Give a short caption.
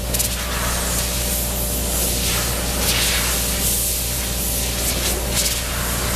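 Compressed-air blow gun hissing in repeated bursts as styrene sheets are blown clean, over a steady low hum of shop machinery.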